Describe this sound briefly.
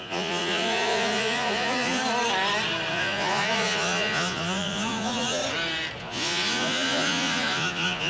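Several 1/5-scale gas RC trucks' small two-stroke engines revving and buzzing together, pitch rising and falling over and over as the trucks accelerate and slow around the track.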